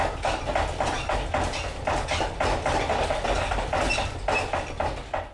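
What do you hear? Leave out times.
Hand-cranked metal honey extractor spinning comb frames.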